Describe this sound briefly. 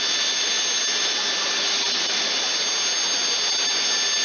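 Homemade CNC router spindle whining steadily at a high pitch while its small end mill cuts into a wooden block.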